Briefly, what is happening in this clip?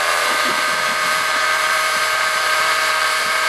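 Paramotor engine and propeller running steadily with a high whine.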